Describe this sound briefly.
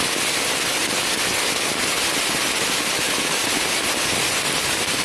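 Rain falling steadily onto a sheet of standing water and the leaves of an overhanging shrub: an even hiss of splashing drops.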